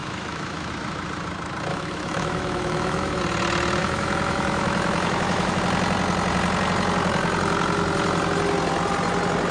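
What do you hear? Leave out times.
Stocka 3060 forklift's engine running as it drives about, changing pitch as engine speed varies.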